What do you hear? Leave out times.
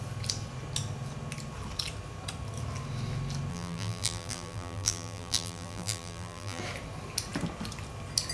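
A teaspoon stirring and clinking against a ceramic mug of tea in two short spells, over scattered small clicks and taps from eating and a steady low hum.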